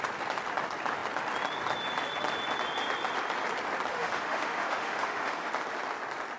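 Audience applauding steadily after a pledge of support, with one high, steady whistle lasting under two seconds starting about one and a half seconds in; the clapping thins out near the end.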